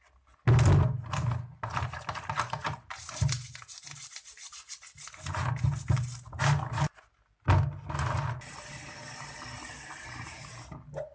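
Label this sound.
scrubbing brush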